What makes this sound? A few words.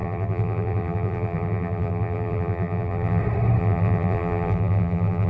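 motorcycle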